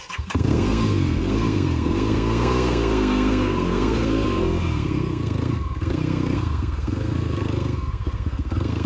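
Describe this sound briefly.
Single-cylinder four-stroke engine of a 2017 Kawasaki KLX250 with a 363 cc big-bore kit and full aftermarket exhaust, revving up and down repeatedly as the bike picks slowly over riverbed rocks.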